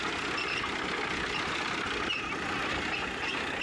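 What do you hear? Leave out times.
Diesel earthmoving machinery running steadily under work.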